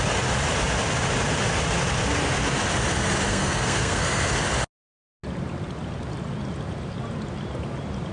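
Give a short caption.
Small waterfall pouring over a rock ledge, a loud steady rush of water.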